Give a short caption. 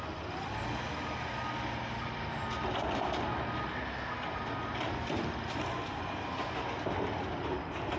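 Diesel garbage truck running.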